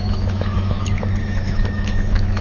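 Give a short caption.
A person eating: irregular clicks and smacks of chewing, over a steady low hum.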